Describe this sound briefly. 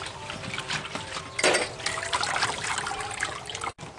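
Hands swishing raw shrimp through water in a plastic colander set in a stainless steel bowl.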